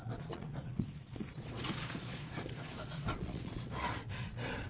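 A high, steady ringing tone that gets louder and then cuts off suddenly about one and a half seconds in, with a short rising sweep at its start. It is followed by a woman's quiet, frightened panting, about two breaths a second.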